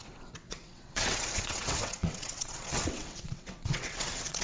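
Plastic packaging crinkling and rustling as art supplies are handled and unpacked by hand, starting about a second in, with a few light knocks and a sharp knock at the very end.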